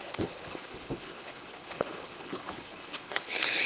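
A box-mod vape is fired for another draw: a click about three and a half seconds in, then a steady hiss from the coil and the air pulled through the tank as vapor is inhaled. Before that there are only soft puffs and faint handling clicks.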